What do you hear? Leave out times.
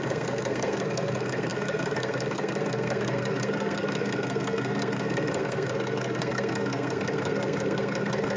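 Curb chain compacting machine running steadily: its belt-driven press works at a fast, even rhythm over a constant motor drone.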